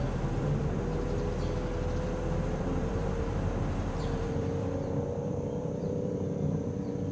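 Mobile boat hoist (travel lift) running: steady machine noise with a whine that rises slightly in pitch, and its low rumble drops away about four and a half seconds in.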